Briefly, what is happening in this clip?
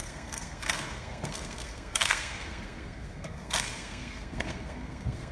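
Exhibition drill team working rifles and marching: several irregular sharp slaps and knocks of hands and rifles.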